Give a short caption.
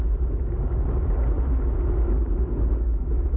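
Wind buffeting the microphone of a bicycle-mounted camera as a road bike rolls along.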